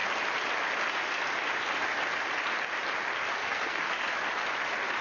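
Audience applauding: dense, steady clapping from a crowd that holds an even level throughout.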